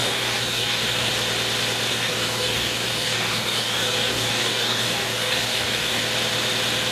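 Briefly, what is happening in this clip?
2015 Infiniti Q70's 3.7-litre V6 idling steadily under the open hood while warming up after a cold start, with the ticking and tapping that the owner finds loud but takes to be normal for these engines.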